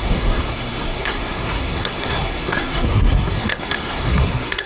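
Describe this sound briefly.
Steady rushing of a river, with scattered sharp clicks and knocks now and then.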